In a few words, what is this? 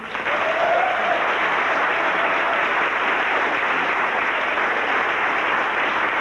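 audience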